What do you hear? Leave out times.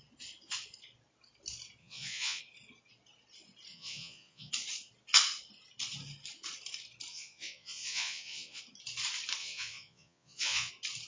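Nunchucks being swung and spun, making an irregular run of swishes through the air, some quick and some drawn out, with a few sharp clicks from the sticks or their link.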